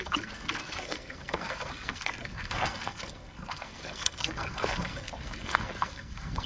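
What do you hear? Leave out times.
Double-bladed kayak paddle dipping into lake water, with splashes and drips at each stroke.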